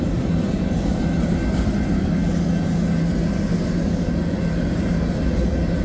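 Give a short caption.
Freight train's open-top cars rolling past at a grade crossing: a loud, steady rumble of steel wheels on rail with an unbroken low hum.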